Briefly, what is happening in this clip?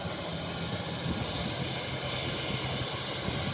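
Deutz-Fahr M 1202 combine harvester's diesel engine running steadily while it cuts standing green grain.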